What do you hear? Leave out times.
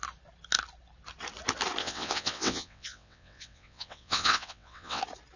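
Close-up crunching and chewing of crushed, seasoned, uncooked instant ramen noodles: irregular sharp crunches, denser in a couple of short stretches.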